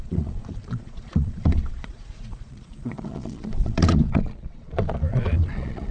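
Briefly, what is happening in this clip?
Wind rumbling on the microphone and water slapping a Hobie Pro Angler fishing kayak on choppy water, with frequent sharp knocks and clicks.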